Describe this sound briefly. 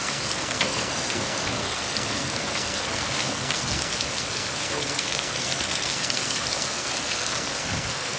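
Heavy rain pouring down in a thunderstorm, a loud, steady, dense hiss, with a few low rumbles of thunder underneath.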